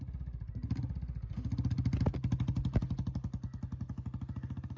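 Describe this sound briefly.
Royal Enfield Bullet's single-cylinder four-stroke engine.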